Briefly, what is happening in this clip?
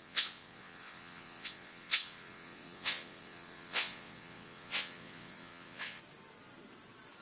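A steady, high-pitched insect chorus, with a dozen or so sharp wooden clacks scattered through it as dry kindling sticks are handled and laid down on a pile.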